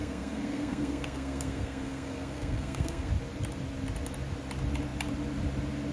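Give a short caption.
Computer keyboard keys clicking irregularly as a password is typed, over a steady background hum.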